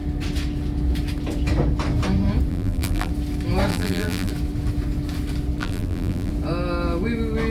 Train Near Brussels Nord, Father and son talking in the train, where to sleep, son is hungry.
3 December 2008, 17:46